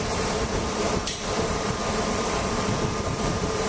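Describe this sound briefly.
Steady, loud machinery hum with two held tones, from running equipment in a compressor workshop.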